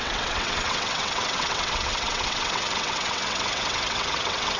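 Hyundai YF Sonata four-cylinder petrol engine idling steadily and smoothly, with no stumble as water is poured over the intake manifold joint: the freshly replaced intake manifold gasket no longer leaks air.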